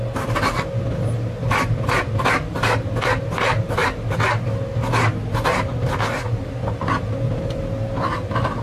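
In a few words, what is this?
knife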